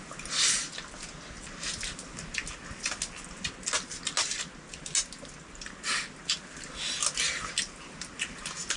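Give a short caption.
Irregular light clicks and clinks of dishes and utensils, with short scraping sounds between them.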